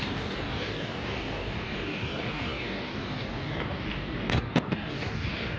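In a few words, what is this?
wind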